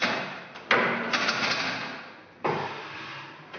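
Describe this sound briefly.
Old Tangye single-cylinder stationary petroleum engine running, its firing beats coming one at a time at uneven intervals, about ten in all, each fading before the next.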